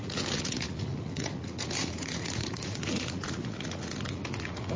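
Foil snack packaging crinkling and crumpling in irregular crackles as it is handled and pulled open.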